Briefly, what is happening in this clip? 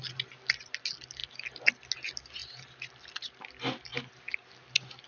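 Three cats chewing soft pieces of chicken and chicken liver adobo close to a microphone: a continual run of small, irregular wet clicks and smacks.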